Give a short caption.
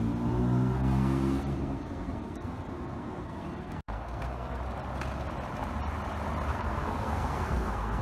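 Porsche 911 flat-six running as the car pulls away.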